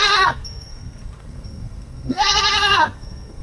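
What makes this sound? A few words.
goat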